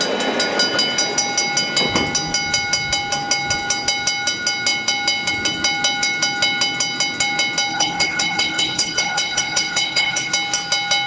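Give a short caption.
A double-deck intercity train passes close by.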